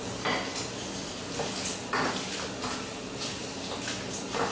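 A few scattered light knocks and scrapes of a wooden spoon working in a stainless steel sauté pan of simmering chicken stew, over a low steady background.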